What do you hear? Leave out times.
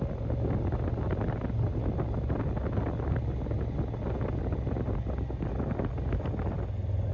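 Vehicle engine running steadily while driving up a mountain road.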